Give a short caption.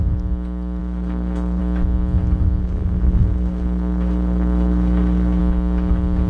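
Steady electrical hum with a stack of overtones, with a few light clicks and knocks of tool handling over it.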